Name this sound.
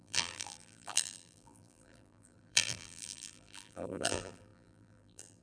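kitchen utensil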